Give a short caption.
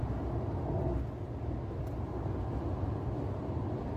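Steady road and engine noise inside a Nissan car's cabin at expressway speed, about 110 km/h.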